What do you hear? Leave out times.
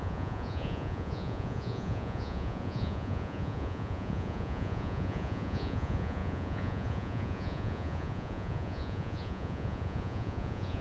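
Birds chirping, many short high calls scattered throughout, over a steady low rumble of background noise.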